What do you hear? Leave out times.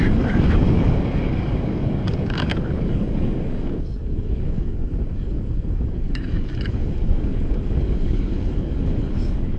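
Wind buffeting a selfie-stick camera's microphone in flight: a loud, uneven low rumble that swells and dips, with scattered small clicks.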